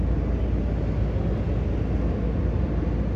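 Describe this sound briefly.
Steady low rumble of outdoor city noise, traffic and a construction site below.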